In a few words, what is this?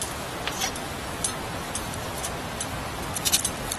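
clicking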